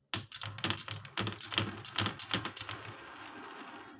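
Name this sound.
marbles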